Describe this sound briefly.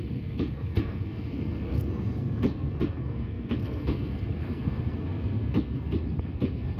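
Southeastern electric multiple-unit train running past along the platform: a steady low rumble with its wheels clicking irregularly over rail joints.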